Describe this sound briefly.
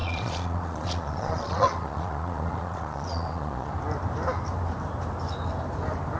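Canada geese honking, about a dozen calls scattered throughout, some in quick pairs.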